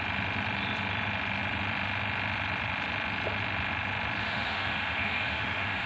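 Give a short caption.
Steady outdoor ambience of a mangrove river: an even hiss with a low hum and a thin high tone, broken a few times by a short rising bird chirp.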